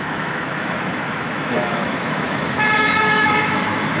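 Street traffic noise, with a car horn sounding once for under a second about three seconds in.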